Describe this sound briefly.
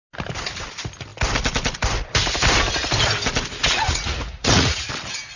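Heavy gunfire.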